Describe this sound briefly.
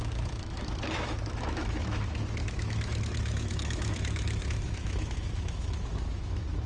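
Vintage farm tractor engines running as tractors drive past one after another on a road, with a steady low hum throughout.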